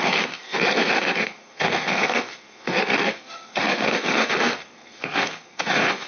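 Cornflakes in a sealed plastic zip-top bag being crushed under a wooden rolling pin, crunchy, in repeated back-and-forth passes of under a second each, with short pauses between them.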